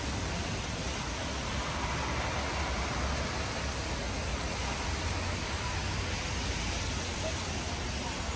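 Steady rain and city traffic on a Manhattan street: an even hiss of rain with a constant low rumble of passing vehicles.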